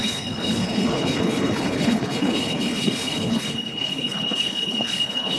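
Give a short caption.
Long train of empty coal hopper wagons rolling past on a curve: a steady rumble of wheels on rail, with high-pitched wheel squeal that comes and goes several times.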